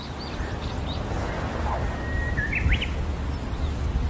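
Outdoor bird calls: several short chirps in the first second, then a longer whistled call ending in a quick upward sweep about three seconds in, over a steady low rumble.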